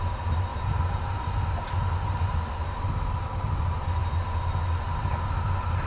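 Steady flight-deck noise of an Airbus A350 taxiing with its engines at idle: a constant low rumble with a thin steady whine above it.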